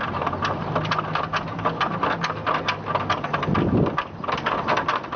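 Playground swinging bridge clattering: its slats and fittings knock irregularly, several times a second, under the footsteps of a toddler and an adult walking across it.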